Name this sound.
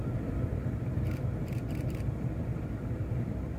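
engine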